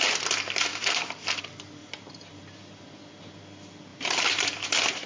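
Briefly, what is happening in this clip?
Three bouts of crinkling from crinkly packaging being handled.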